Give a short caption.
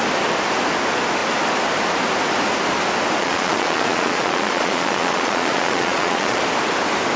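Whitewater rapids at the foot of a small river falls, rushing steadily as the river pours through.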